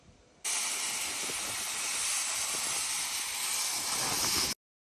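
Oxy-fuel gas cutting torch hissing steadily as it cuts through thick steel plate. The hiss starts abruptly about a second in and cuts off sharply near the end.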